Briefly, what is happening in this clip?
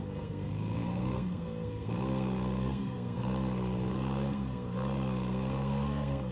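Mini tractor engine under heavy load.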